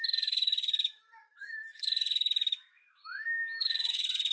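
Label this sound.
prenjak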